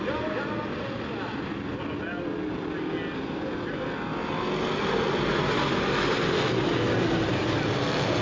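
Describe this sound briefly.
A field of Sportsman stock cars racing, their engines running hard.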